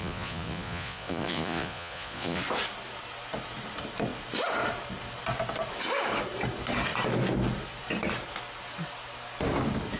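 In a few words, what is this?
metal parts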